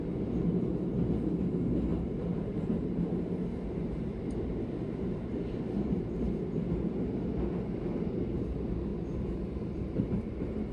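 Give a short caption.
Moscow Metro 81-765 'Moskva' train running through a tunnel, heard from inside the passenger car: a steady rumble of wheels on rails with a few short knocks.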